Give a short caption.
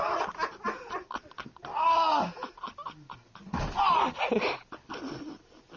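People laughing and yelling in loud bursts during a rough-and-tumble scuffle on the floor.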